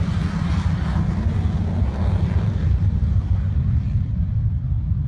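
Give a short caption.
Jet engine noise from a Blue Angels F/A-18 Hornet taking off and climbing away.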